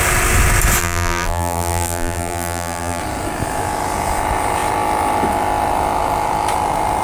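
Wind buffeting the microphone, then from about a second and a half in a steady low engine drone with a faint held tone.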